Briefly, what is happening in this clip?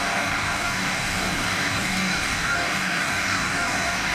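Snack pellet production line machinery running steadily: a continuous mechanical hum with several steady high whining tones.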